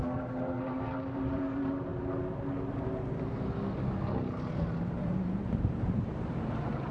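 Stock car engines running at the speedway, a steady engine note that drops in pitch about halfway through, with wind buffeting the microphone.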